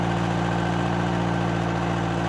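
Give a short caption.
Helicopter hovering.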